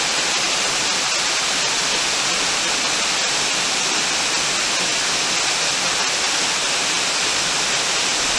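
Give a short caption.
Waterfall pouring onto rocks and into a shallow plunge pool: a steady, unbroken rush of falling water.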